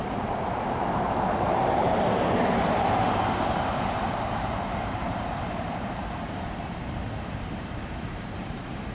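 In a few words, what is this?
freight train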